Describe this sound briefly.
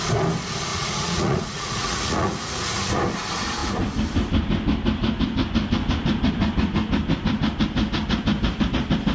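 Model steam locomotives with steam sound: first hissing with slow, spaced chuffs as a BR Standard 4MT model stands with its coaches.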